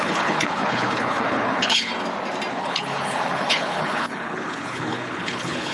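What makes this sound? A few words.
floor jack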